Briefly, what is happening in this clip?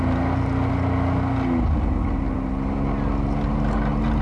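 Off-road vehicle engine running under load while driving over sand.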